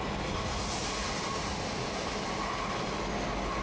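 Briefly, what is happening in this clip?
Class 455 electric multiple unit standing at the platform, a steady rumbling hum with a high whine that comes and goes.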